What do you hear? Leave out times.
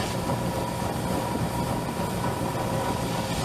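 Steam ploughing engine hauling the plough on its cable: a loud, steady rush of steam and working machinery, with a steady whine over it.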